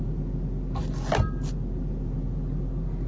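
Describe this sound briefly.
Steady low drone inside the cabin of a 2002 Jaguar XJR on the move.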